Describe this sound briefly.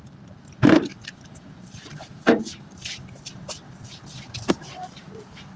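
Broom scrubbing a wet tiled floor: several separate scrapes and knocks.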